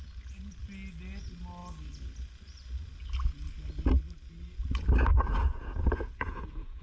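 Kayak paddling on calm water: paddle blades splashing and knocking against the kayak, with a sharp knock about halfway through and a louder cluster of splashes a little after, over a low rumble.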